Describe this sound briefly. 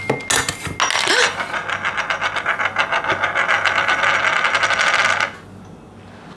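A gold ring dropped onto a hard floor: two sharp hits.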